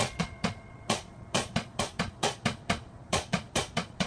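Chopsticks tapping quickly on a homemade bucket-and-pot drum kit: light, crisp clicks, about five or six a second, in short runs broken by brief gaps about a second and three seconds in.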